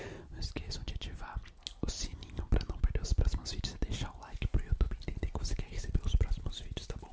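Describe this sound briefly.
Close-miked ASMR mouth sounds.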